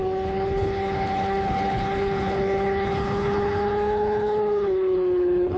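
Sportbike engine heard from on board, running at high revs around 12,000 rpm in third gear under throttle. The steady high note sags briefly about four and a half seconds in as the revs ease, then picks back up.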